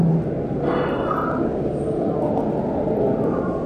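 Steady low rumble of a busy airport terminal corridor, with brief snatches of distant voices.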